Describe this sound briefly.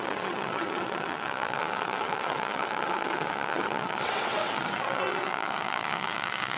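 Diesel school bus engine (International DT466E) running under load as the bus backs up, towing a stuck car out of soft sand.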